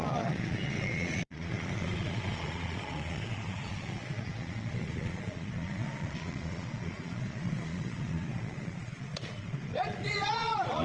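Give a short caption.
Men outdoors shouting slogans in repeated rising-and-falling calls.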